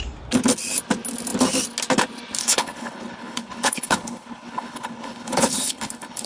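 Irregular metallic clinking and clattering of small carburetor parts and hand tools on a metal bench: nuts, washers and velocity stacks coming off a clone Weber IDF carburetor and being dropped into a steel parts tray.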